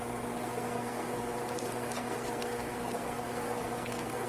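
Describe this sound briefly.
A steady machine hum, even and unchanging throughout.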